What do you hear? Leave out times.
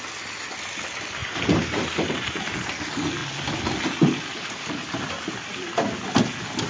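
Scattered knocks and handling noises over low outdoor background.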